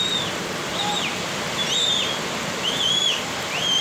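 Heavy rain and rushing water making a steady, loud noise, with a high chirping call, each rising then falling, repeating about once a second over it.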